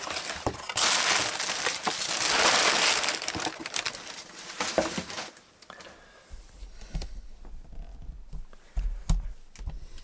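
Tissue paper and a cardboard box crinkling and rustling as packaging is handled, loudest for a couple of seconds early on, with small clicks and knocks. Low thumps of handling noise follow near the end.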